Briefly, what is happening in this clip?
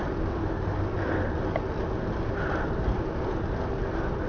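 Wind rushing over the camera microphone and tyre noise from a bicycle rolling along a paved trail.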